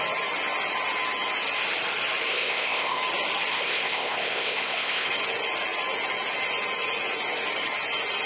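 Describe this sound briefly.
A carpet-cleaning vacuum machine's motor running with a steady whine, while a hand brush scrubs the rug with a scratchy rubbing sound.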